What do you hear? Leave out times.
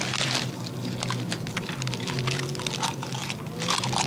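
Aluminium foil crinkling and crunching as it is chewed between the teeth, in two spells of dense crackling with a lull between them.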